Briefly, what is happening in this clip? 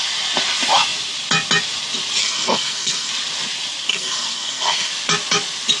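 Chicken and potato pieces sizzling in oil in a steel kadai, with a metal spatula stirring them and knocking and scraping against the pan from time to time.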